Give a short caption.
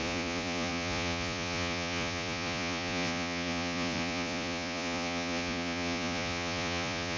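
Barry Sheene's Suzuki 500 square-four two-stroke race bike warming up on its stand.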